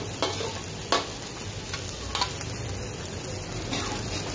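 Parboiled lamb sizzling in a pan of curry spices as it is stirred, with a spoon knocking and scraping against the pan a few times.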